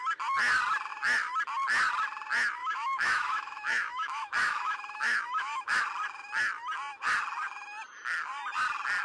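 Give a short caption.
Red-throated loons calling in a display duet.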